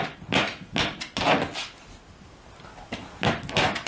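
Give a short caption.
Shiba Inu sniffing hard at a person's closed fists to find which hand hides a treat.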